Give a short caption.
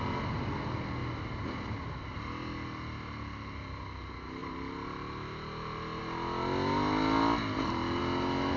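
Ducati 748's 90-degree V-twin engine under way, heard from on board: its pitch climbs several times as it accelerates through the gears and drops back off the throttle.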